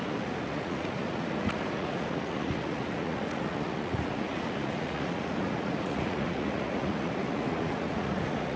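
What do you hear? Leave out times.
A train approaching from far down a long rail tunnel: a steady, rushing noise that slowly grows louder.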